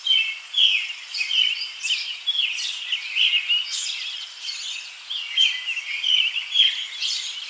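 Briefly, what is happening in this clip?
A chorus of small birds chirping: many short, quick, overlapping high chirps with no pause.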